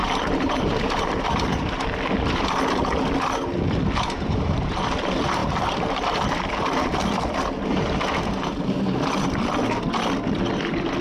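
Scott Spark 960 full-suspension mountain bike rolling fast over loose stones, its tool bag and frame rattling and clattering in a dense, irregular stream of clicks as the rocks shake it, over the rumble of the tyres on the gravel.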